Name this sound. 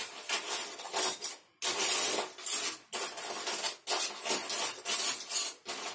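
Lego bricks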